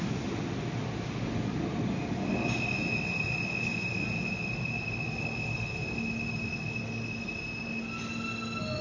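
R160 subway train pulling into an underground station and slowing to a stop, with a continuous rumble of wheels on track. A steady high-pitched whine sets in a couple of seconds in. Near the end it is joined by several lower, stepped tones as the train comes to a halt.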